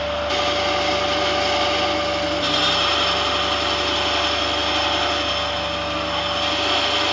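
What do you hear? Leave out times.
Benchtop band saw running and cutting oak: a steady motor tone under a dense, bright cutting hiss.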